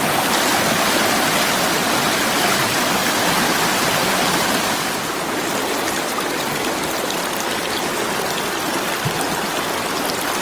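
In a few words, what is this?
river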